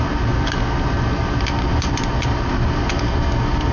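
Small plastic and metal parts of an RC car differential and gearbox case clicking and knocking as they are handled and fitted together: about half a dozen short, sharp clicks over a steady low hum.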